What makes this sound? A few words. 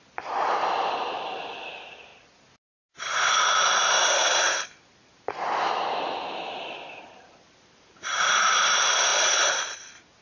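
breathing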